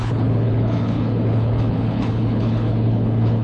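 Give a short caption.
Farm machinery running steadily at working speed: a truck-mounted hay chopper grinding big square hay bales.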